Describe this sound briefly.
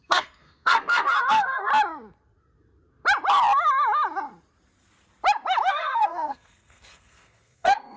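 Miniature schnauzer barking in repeated loud bouts of high, yelping barks, many falling in pitch, with short pauses between bouts: alert barking at someone heard nearby.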